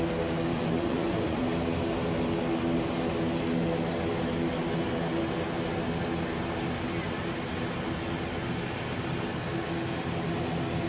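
ATR 72-600's twin Pratt & Whitney PW127 turboprop engines and propellers heard from inside the cockpit: a steady hum with several propeller tones over engine noise, as the airliner rolls along the runway after landing.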